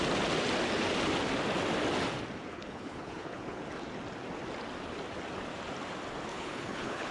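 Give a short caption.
Fast river rapids rushing over rocks: a steady wash of white water.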